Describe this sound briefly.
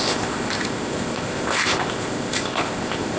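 Close-miked chewing of a mouthful of rice and vegetables.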